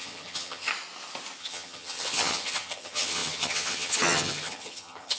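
Paper food wrappers and a paper takeout bag rustling and crinkling as food is unwrapped and eaten, a quiet run of crackles with one louder sharp burst near the end.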